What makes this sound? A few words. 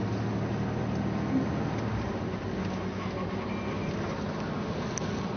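bus engine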